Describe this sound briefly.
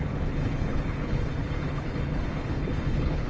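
Steady low rumble of a moving vehicle.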